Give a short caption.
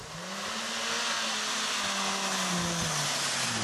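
Several rally cars in turn, among them a VW Golf, a Ford Fiesta and a Mitsubishi Lancer, driven flat out past on a tarmac stage. Each engine's pitch climbs hard and drops repeatedly through gear changes and lifts, loud throughout.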